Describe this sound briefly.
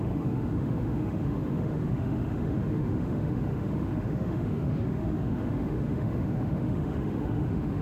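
Jet airliner cabin noise during the climb after take-off: a steady, even roar of the turbofan engines and airflow, mostly deep, with a faint steady whine running through it.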